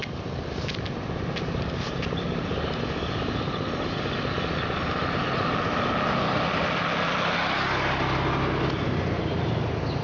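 A motor vehicle passing along the road, growing louder over several seconds and then dropping off suddenly about nine seconds in, over a steady low engine hum.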